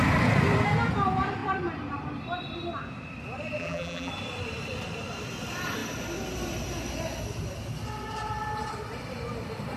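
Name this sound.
vehicle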